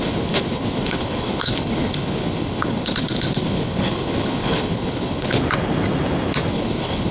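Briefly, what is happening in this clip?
A 1964 K.P. Morritt Monarch fixed-spool spinning reel worked by hand.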